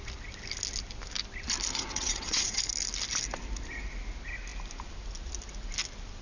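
A freshly caught small pike being handled: scattered light taps and clicks, with a brief rustling flurry about one and a half to three and a half seconds in.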